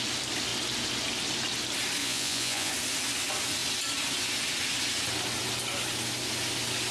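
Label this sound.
frying meat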